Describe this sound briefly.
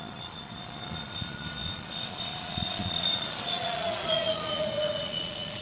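Dynam Me262 RC jet's twin electric ducted fans whining in flight overhead; the whine rises slightly in pitch.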